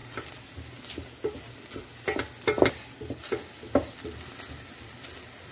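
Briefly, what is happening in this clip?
Wooden spoon stirring and scraping chopped onions in a metal pot on the stove: irregular scrapes and knocks over a soft, steady sizzle as the onions cook for doro wat.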